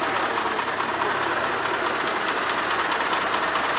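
Tractor diesel engine running steadily at a constant pitch, with a fast, even rhythm.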